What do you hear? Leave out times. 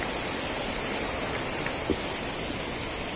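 Steady rushing of a mountain stream, with a few light clicks.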